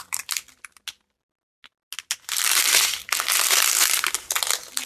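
Plastic crinkling from a strip of small zip bags of diamond-painting drills being handled. A few faint ticks come first, then a quiet second or so, then about three seconds of steady crinkling.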